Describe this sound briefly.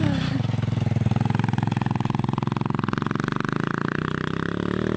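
Small Chinese dirt bike engine revving under load as the rear tyre spins in mud on a grassy slope.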